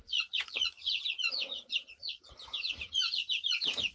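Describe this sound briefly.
Young chicks peeping rapidly and constantly, many high-pitched peeps overlapping.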